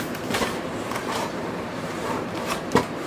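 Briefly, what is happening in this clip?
A cardboard LP record jacket and its paper inner sleeve being handled over a cardboard box: rustling, with a few sharp taps and knocks.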